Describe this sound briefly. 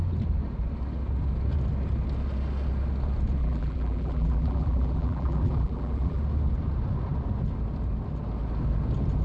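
Peugeot 205 1.6's four-cylinder petrol engine running steadily while the car is driven, with road and tyre noise, heard from inside the cabin.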